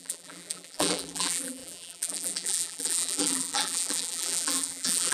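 Spaghetti in Alfredo sauce being stirred in a metal pan, the utensil scraping and knocking against the pan while the sauce sizzles. Two sharp knocks, at the start and about half a second in, then busier stirring from about one and a half seconds in.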